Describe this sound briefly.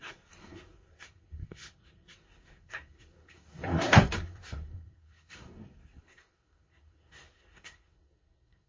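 Wooden dresser drawers sliding open and shut on drawer slides several times, with small knocks and clicks between strokes.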